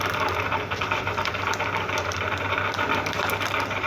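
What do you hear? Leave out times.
Steady hum of an aquarium pump running, with faint scattered clicks and light plastic handling noise.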